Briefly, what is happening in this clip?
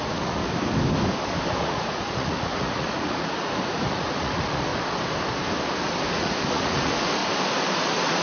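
Steady rushing of storm wind.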